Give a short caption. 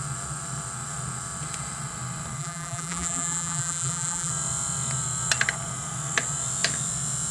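Small battery-powered makeup-brush cleaning machine spinning with a steady high whine and low hum, with a few light clicks.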